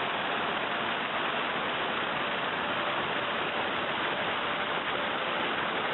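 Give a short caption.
Rushing water of a mountain stream cascading over rocks, a loud, steady hiss.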